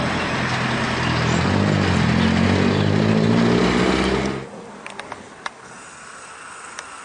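City bus engine running close by, its pitch rising as it accelerates past, then stopping abruptly about two-thirds of the way through. After that there is only faint outdoor background with a few light clicks.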